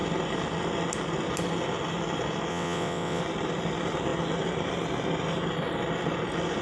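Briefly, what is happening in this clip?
A Valor Ventes blowlamp burning with a steady rushing noise, used to burn clogged filament out of a 3D-printer nozzle.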